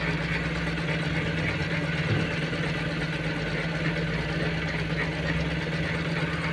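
An engine or motor running steadily, a constant low hum that does not change.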